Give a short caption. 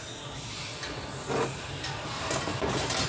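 Wire fan guard clattering as it is handled and fitted onto a stand fan.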